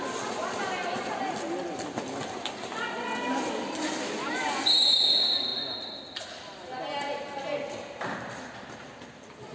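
Roller hockey referee's whistle: one long, steady, high blast about four and a half seconds in, stopping sharply after about a second and a half. Voices call out before and after it.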